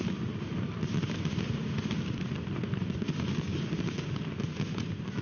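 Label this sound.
fireworks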